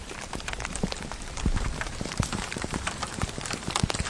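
Mixed rain and snow falling, pattering in many irregular drop hits.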